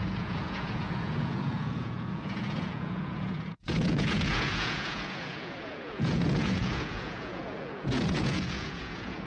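Battle sound of gunfire and artillery, a dense unbroken din of many shots. It cuts off suddenly about three seconds in, then three heavy blasts follow roughly two seconds apart, each dying away.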